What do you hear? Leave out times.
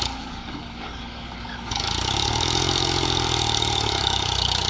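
Diesel tractor engines running under load while hauling fully loaded sand trolleys.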